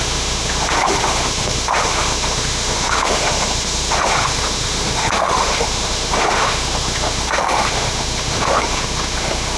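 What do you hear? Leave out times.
Kayak paddle strokes in calm lake water.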